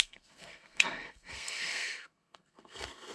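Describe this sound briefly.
Utility knife slitting packing tape on a cardboard box.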